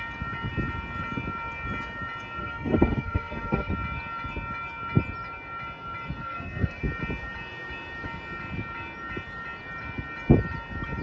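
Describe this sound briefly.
Railroad crossing warning bell ringing steadily as the crossing signals flash, with gusts of wind thumping on the microphone.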